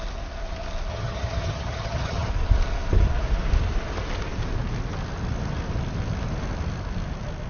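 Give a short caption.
Recumbent trike rolling along a paved trail: steady road and wind rumble with irregular low knocks.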